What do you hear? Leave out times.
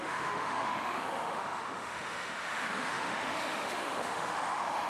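Cars and a ute towing a trailer driving past close by on a highway one after another, a steady rush of tyre and engine noise that swells as each vehicle nears.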